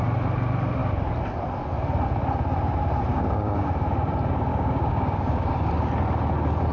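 Motorcycle engine running steadily while riding, a low, even engine note that dips briefly about one and a half seconds in.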